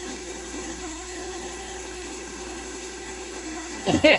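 Small transfer pump running with a steady hum, drawing coolant-contaminated oil out of a diesel engine's oil pan through a hose into a jug. About four seconds in comes a brief, louder pitched sound that swoops up and down.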